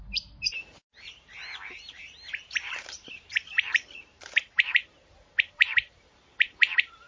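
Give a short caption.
Quails calling: first a quick run of short, high chirps.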